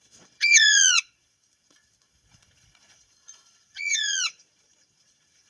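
Alexandrine parakeet giving two loud calls about three seconds apart. Each call lasts about half a second and steps up, then falls in pitch.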